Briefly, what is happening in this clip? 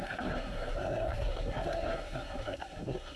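Water splashing and churning around a capsized kayak, heard muffled from underwater, with bubbling and knocks of the paddle and hull as the upside-down kayaker sets up and works at a roll.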